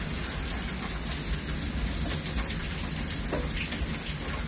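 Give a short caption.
Heavy rain pouring down, a steady dense hiss of a downpour hitting pavement and plants.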